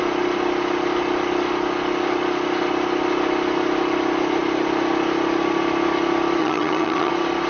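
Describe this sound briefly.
Honda Super Cub 50 (AA01, carbureted) with its air-cooled four-stroke single-cylinder engine running at a steady cruising speed, heard from the rider's seat.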